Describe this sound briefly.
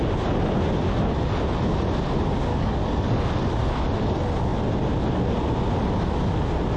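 Wind buffeting the microphone on a motorboat running at speed, over the steady rush of its churning wake and the low drone of its engines.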